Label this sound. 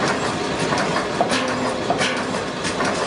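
stationary engine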